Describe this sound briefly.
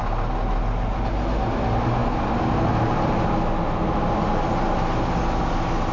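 Motor vehicle engine running steadily.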